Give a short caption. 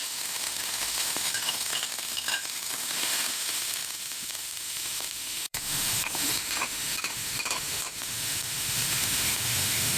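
Sliced red onions frying in hot oil in a metal pot, sizzling loudly while a metal spatula scrapes and stirs them.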